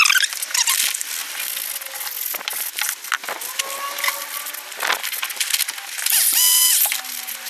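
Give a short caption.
Irregular small scrapes and clicks of a filler knife working masonry filler into cracks in a concrete fence post.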